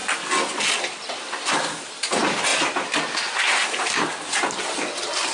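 Irregular wooden knocks and clicks from a wooden tortilla press being handled and lifted open while corn tortillas are pressed and turned by hand.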